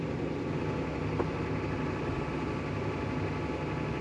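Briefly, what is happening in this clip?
Excavator's diesel engine running steadily.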